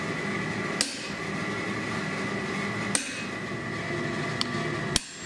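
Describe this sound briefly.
Blacksmith's hand hammer striking hot steel on an anvil while forging tong jaws.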